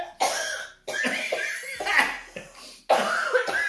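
Several people coughing in bouts mixed with laughter, their throats irritated by inhaled habanero pepper powder from a just-opened jar of habanero peanuts.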